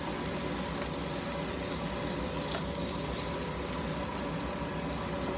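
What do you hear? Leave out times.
Chicharrones (fried pork rinds) sizzling in salsa in a frying pan over a gas burner as they are stirred with a spatula, with a steady mechanical hum underneath. A few sharp clicks of the spatula against the pan come in the latter half.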